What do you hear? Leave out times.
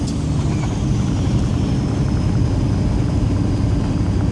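Car-carrier semi truck's diesel engine running on the move, heard from inside the cab, with a high whine that rises and falls as the truck pulls and eases off.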